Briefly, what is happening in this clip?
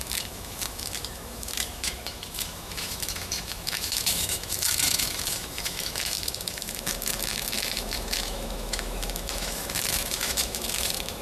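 Gloved hands handling and turning a rust-crusted WW1 German Ersatz bayonet.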